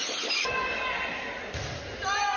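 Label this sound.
voices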